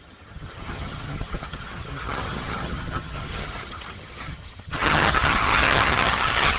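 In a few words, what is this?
wind noise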